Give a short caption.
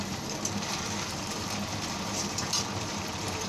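A thick chilli sauce with onions and peppers sizzling in a metal kadai while a perforated metal ladle stirs it, with a steady low hum underneath.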